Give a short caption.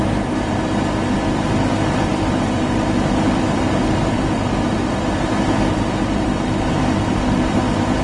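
Cessna 172's piston engine and propeller running steadily, heard loud inside the cabin on final approach.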